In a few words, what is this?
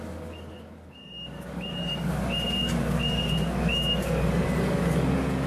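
track loader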